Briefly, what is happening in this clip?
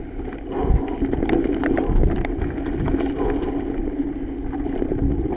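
Norco Range 7.1 mountain bike ridden over a rough dirt trail: a continuous rumble and rattle of tyres and bike over the ground, broken by frequent sharp clacks and knocks as it hits bumps, rocks and roots.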